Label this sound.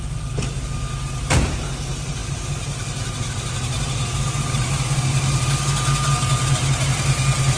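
car engine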